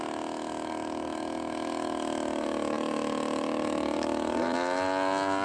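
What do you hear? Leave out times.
Engine and propeller of a radio-controlled Yak-54 model aerobatic plane in flight, a steady buzzing note. Its pitch dips.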